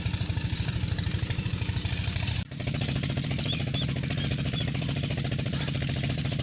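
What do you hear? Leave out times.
An engine running steadily with a rapid, even knocking beat that does not change.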